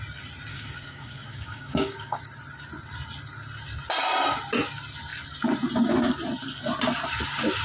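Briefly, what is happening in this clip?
A metal spoon stirring sliced green chillies in an aluminium pressure cooker, knocking and scraping against the pot over a steady sizzle of frying.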